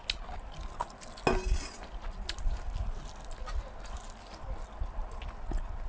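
Hands mixing rice and pork on a wooden platter, with scattered clicks and knocks from a stainless steel bowl and the platter, one louder clink with a short ring a little under one and a half seconds in.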